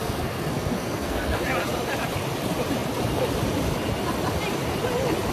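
Fast, strong river rapids rushing steadily around a raft, a loud even wash of water.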